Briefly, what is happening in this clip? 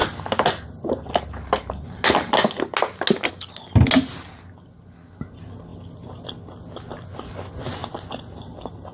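A person eating a large meat sandwich: chewing and handling its crinkly paper wrapper.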